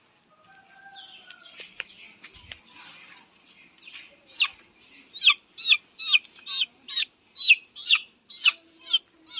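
A white chicken calling over and over: a run of loud, high, sharp cries, about two a second, starting about halfway through, after faint rustling and a click on the dirt. The bird is down on the ground flapping, and the calls are typical of a chicken in distress.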